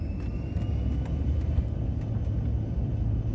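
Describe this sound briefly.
A CRJ900's rear-mounted General Electric CF34 turbofans heard from inside the cabin during taxi: a steady hum and low rumble with a thin whine.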